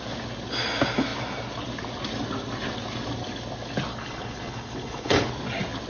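Pot of water boiling on the stove, with the wet stirring of thick mash in a plastic tub and one sharp knock about five seconds in.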